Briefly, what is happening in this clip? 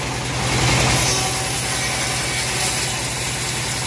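Homemade engine-driven bandsaw running steadily, with a strong low engine hum and a high hiss that drops away briefly a few times.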